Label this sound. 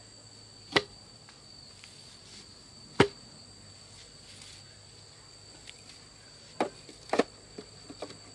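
wood knocking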